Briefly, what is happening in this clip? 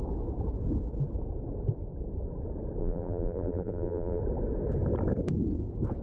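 Waterfall rushing and splashing.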